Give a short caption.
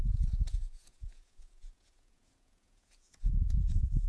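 Folded origami paper units being handled and tucked together: faint paper rustles and small crinkling clicks.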